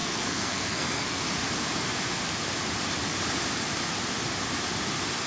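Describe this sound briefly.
A swollen, muddy river in spate rushing over rocky rapids: loud, steady churning of white water, with no let-up.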